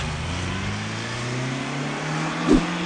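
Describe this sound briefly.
Datsun Roadster's four-cylinder engine accelerating away, its note rising steadily in pitch.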